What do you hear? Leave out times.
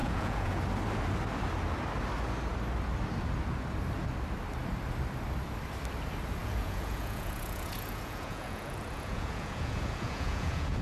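Road traffic: a vehicle passes.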